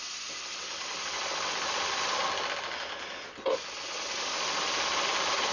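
Air hissing through a UGears wooden pneumatic engine kit, swelling and easing twice, with a sharp knock about three seconds in and a smaller click near the end.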